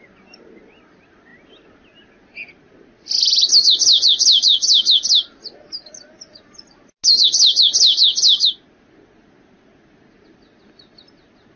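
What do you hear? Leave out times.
Stripe-tailed yellow finch (canário-rasteiro) singing: two phrases of quick, repeated high notes, each sliding down in pitch.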